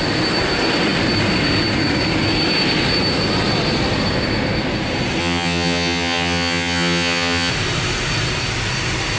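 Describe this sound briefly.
Steady aircraft noise on an airport ramp: a loud rumble under a high steady whine.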